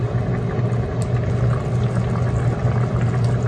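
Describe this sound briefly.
Daikon and fried tofu sizzling in oil in a frying pan.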